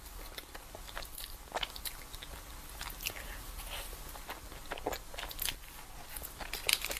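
Close-miked mouth sounds of a person biting into and chewing a soft matcha-dusted cake, with many small wet clicks and smacks. Near the end, a paper cake liner crinkles as it is peeled.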